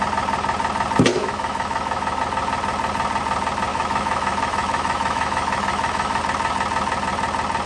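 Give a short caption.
Backhoe engine idling steadily, with a few sharp knocks of log rounds landing in its steel loader bucket.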